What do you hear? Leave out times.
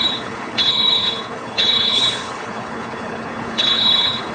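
Simulated fire alarm evacuation signal from an Edwards 757 speaker strobe.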